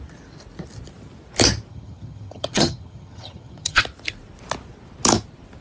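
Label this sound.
slime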